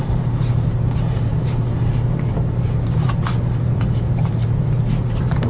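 Trading cards being flipped through by hand: a few faint, scattered card-edge ticks and rustles over a steady low hum.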